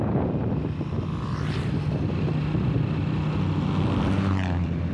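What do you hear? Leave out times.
Honda single-cylinder motorcycle engine running under way.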